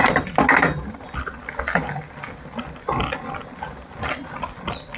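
Mountain bike clattering and ticking over a rough trail: a burst of sharp clicks and rattles in the first second, then scattered faint ticks and knocks.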